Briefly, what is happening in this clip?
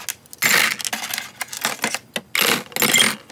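Vintage steel socket-set parts, a ratchet, handle and sockets, being scrubbed and worked in a foam-covered tray.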